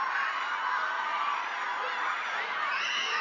Schulhof mit Kindern
Bundesweiter Probealarm 11:00 Sierene auf Schuldach und andere im Hintergrund
10 September 2020, 11:00